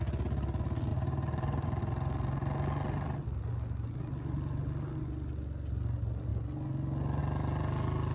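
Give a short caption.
Royal Enfield Bullet 350 Electra's single-cylinder engine running while the motorcycle is ridden.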